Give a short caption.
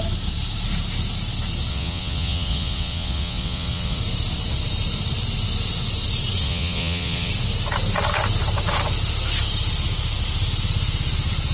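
Steady high hiss over a low rumble of outdoor background noise.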